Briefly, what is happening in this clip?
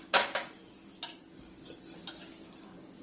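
Forks and cutlery clinking and scraping on plates.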